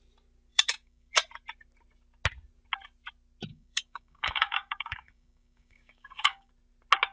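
Allen key and wrench clicking and clinking against the bell-crank bolt of a Dillon 550B powder measure as the bolt is worked loose: a dozen or so sharp, irregular clicks, with a short clatter about four and a half seconds in.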